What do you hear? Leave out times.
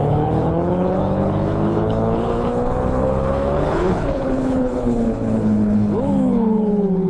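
Suzuki Hayabusa inline-four engine, heard from the rider's seat, pulls hard with its pitch climbing through the revs while running through an underpass.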